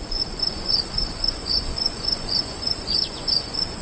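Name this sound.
cricket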